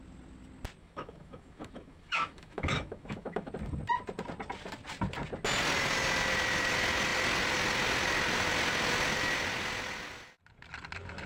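A few sharp knocks, then an angle grinder's cut-off disc cutting through a rusty steel threaded rod, running steadily for about five seconds before stopping abruptly near the end.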